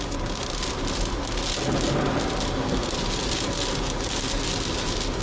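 Rainstorm heard from inside a car's cabin: steady rain on the roof and windshield, with one sudden loud thunderclap a little over one and a half seconds in.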